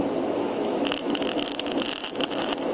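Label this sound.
TIG welder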